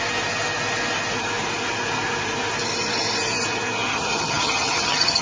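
Metal lathe running steadily, its carbide-insert tool cutting grooves into a spinning metal bar: a constant machine whine over the noise of the cut.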